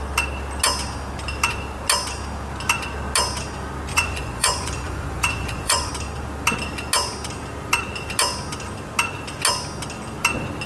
Mildura, VIC, Australia - Tinkling traffic lights at night
Recorded with an Olympus LS-5.